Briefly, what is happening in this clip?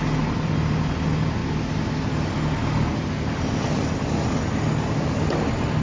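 A heavy vehicle's engine running steadily, a low even rumble.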